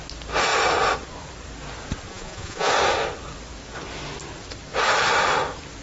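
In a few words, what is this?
breathing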